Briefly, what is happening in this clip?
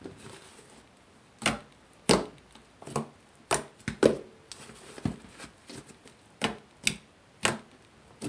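Thick, dough-like purple slime, reworked with shaving cream, hot water and liquid soap, being kneaded and pressed by hand.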